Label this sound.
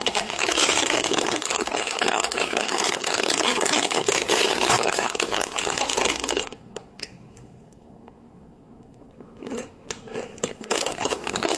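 chip bag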